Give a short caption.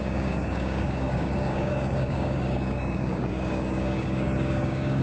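Touring motorcycle engine running on the road under wind rush.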